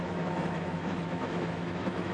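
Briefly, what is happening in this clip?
A steady mechanical drone with a constant hum that holds the same pitch throughout, like an engine running nearby.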